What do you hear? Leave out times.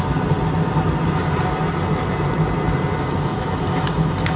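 Steady fan and motor hum of a bench fume extractor, unchanging throughout, with a few faint light clicks as a charging flex cable is handled and plugged into a tester.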